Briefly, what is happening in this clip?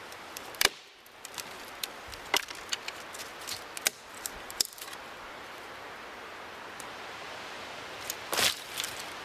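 Dry dead branches being snapped by hand off a fallen tree: sharp cracks, a few spaced single snaps.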